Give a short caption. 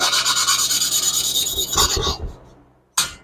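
A valve being hand-lapped in a Porsche 912E Type 4 cylinder head: the valve face grinds against its seat through lapping compound as a suction-cup lapping stick is spun rapidly back and forth between the palms. There are two spells of fast gritty rasping, with a single sharp tap between them.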